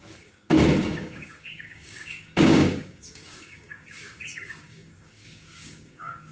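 Two loud cracks about two seconds apart, each trailing off in a rustle of leaves: a wild elephant breaking branches as it feeds in a thicket. Birds chirp faintly in between.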